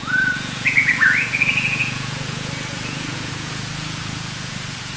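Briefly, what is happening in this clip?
Birds chirping.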